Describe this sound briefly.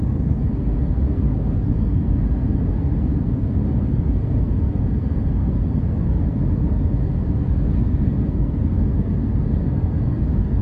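Steady cabin noise of a jet airliner descending on approach, heard inside over the wing: a deep, even rush of engine and airflow, with a faint high whine above it.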